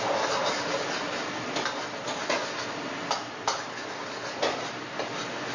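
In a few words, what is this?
frying pan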